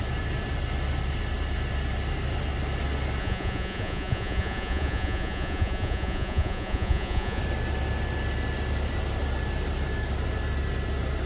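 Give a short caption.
Helicopter in flight heard from inside the cabin: a loud, steady drone with a heavy low throb and a thin, steady high whine above it.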